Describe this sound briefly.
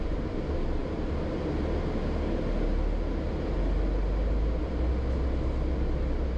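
Steady low rumble of a double-decker bus in motion, engine and road noise heard from inside on the upper deck.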